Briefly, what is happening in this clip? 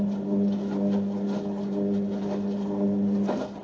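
Beko WM6103 washing machine early in its wash cycle.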